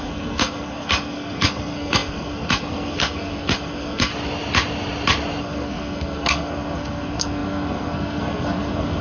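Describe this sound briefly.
Hand hammer striking a flat steel blade on a small anvil.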